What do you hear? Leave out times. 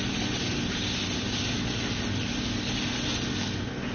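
Gloved hands rubbing and working a liquid hair-straightening product through wet hair: soft rustling and hissing.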